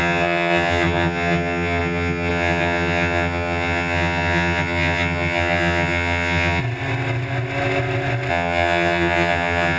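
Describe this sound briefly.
BMW E36 325's M50 inline-six race engine, heard from inside the stripped cabin, pulling hard with rising revs.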